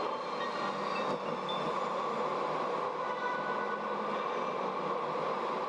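Steady road and tyre noise of a car driving along at speed, heard from inside the car.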